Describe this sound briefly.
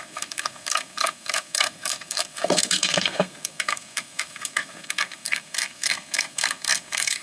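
Small screwdriver turning screws out of a black plastic mains connection unit.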